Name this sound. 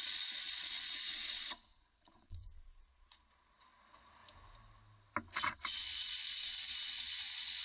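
air wrench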